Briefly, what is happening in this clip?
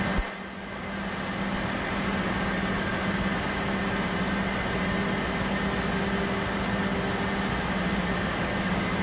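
Engine-room machinery noise of a ship under way, with its Wärtsilä 7-cylinder RT-flex82T low-speed two-stroke main engine running: a loud, even din with a steady low hum and a faint high whine.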